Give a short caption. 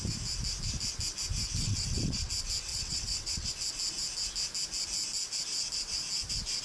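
Cicadas shrilling in a steady, finely pulsing high drone, with low rumbling thumps underneath.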